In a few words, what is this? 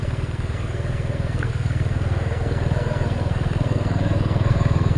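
vehicle engine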